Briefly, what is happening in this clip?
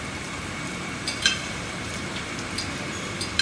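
Onions, garlic and green onions sizzling steadily in oil in a frying pan, with several light metallic clinks of tongs against a serving tray.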